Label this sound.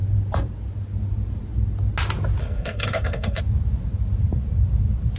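clicks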